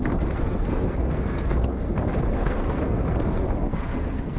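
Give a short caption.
Heavy wind buffeting on the microphone of a moving enduro dirt bike, a steady low rumble with the bike's engine buried underneath.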